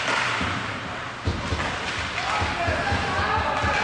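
Ice hockey play in a rink: two sharp cracks of a stick or puck against the boards or glass at the start, then a run of dull low thumps, with voices calling out over them.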